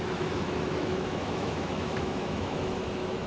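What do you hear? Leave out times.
Doosan DX235LCR excavator working: its diesel engine and hydraulics running steadily with a constant whine. The bucket digs dirt.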